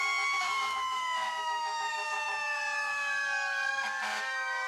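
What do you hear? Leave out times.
Several fire truck sirens wailing at once as the trucks drive past.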